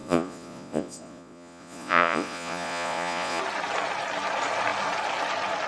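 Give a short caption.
Kitchen preparation sounds.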